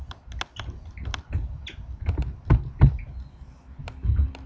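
A cloth wiping a whiteboard clean: irregular rubbing strokes with quick clicks and dull knocks of the hand against the board. A faint steady hum comes in near the end.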